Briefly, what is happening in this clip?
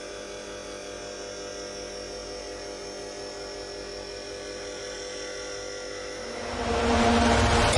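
Steady electrical hum of an aquarium air pump driving a sponge filter, growing slightly louder as it goes.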